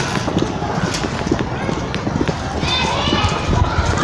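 Outdoor street ambience with scattered sharp taps or clicks, and people's voices coming in during the second half.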